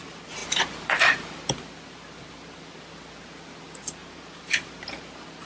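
Tarot cards being handled: soft clicks and taps of card stock, a quick cluster about half a second in, then a few single clicks later.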